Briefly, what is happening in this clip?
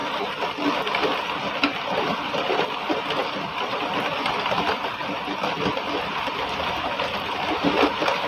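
Heavy rain falling steadily on trees, an even hiss with scattered sharper drops.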